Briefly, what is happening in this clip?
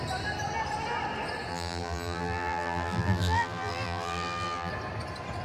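Basketball game sounds on a hardwood court: the ball bouncing as it is dribbled, with many short squeaks of players' sneakers, under voices of players and spectators.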